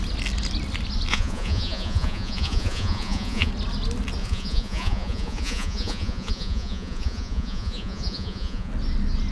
Alt-Treptow, Berlin, Germany - walk, umbrella
park and working halls sonicscape, birds, bicycles, people small talks, sandy path
Deutschland, European Union, 26 May 2013